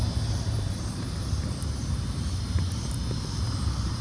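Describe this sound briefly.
Steady low outdoor rumble with a faint high hiss underneath, and no distinct sound events.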